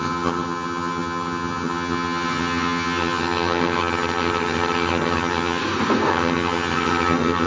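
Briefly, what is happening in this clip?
Toolmex TUR 560 M engine lathe running, its headstock gearing giving a steady mechanical hum and whine.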